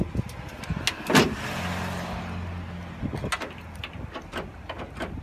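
Clicks and knocks of hands working the Honda Ridgeline's tailgate handle and latch, with a louder knock about a second in; the latch goes very hard and does not release. A low steady hum follows the knock for about a second and a half.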